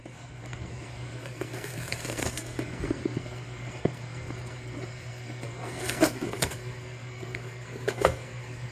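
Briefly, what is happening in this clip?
A dog chewing and ripping a cardboard Kleenex tissue box: scattered crunches and sharp tearing cracks of cardboard, some spells busier than others, over a steady low hum.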